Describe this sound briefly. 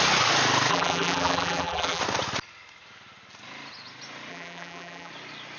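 Vehicle engine running and revving under a loud rushing noise.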